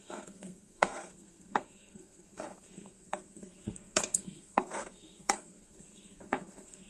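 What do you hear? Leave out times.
Metal spoon scraping and clinking against a plastic cutting board and an aluminium saucepan as diced sausage is scooped into the pan: a run of short, irregular clinks and scrapes.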